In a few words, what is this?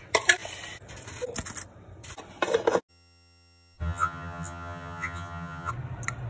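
coffee grinder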